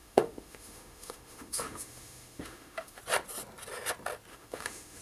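Hands handling a model rocket's wooden fins, cardboard body tube and cardboard alignment jig. A sharp knock comes just after the start, followed by scattered taps, rubs and light scrapes.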